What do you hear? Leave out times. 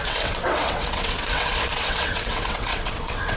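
Paper being folded and handled by hand: irregular soft crinkles and crackles, coming in clusters throughout.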